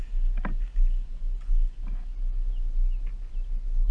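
Low wind-and-handling rumble on a GoPro mounted on an RC speed boat that is out of the water, with a light knock about half a second in and a fainter one later.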